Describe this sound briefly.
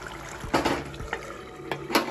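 Thick curry bubbling and being stirred with a spatula in a metal kadhai.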